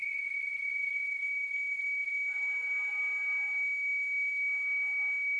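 A steady high-pitched whistle-like tone held for several seconds, cutting off shortly before the end, with a fainter cluster of lower tones sounding twice in the middle.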